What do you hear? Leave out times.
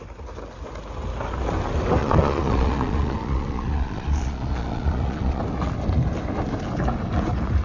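Car driving slowly on a dirt track: a low rumble of engine and tyres over rough ground.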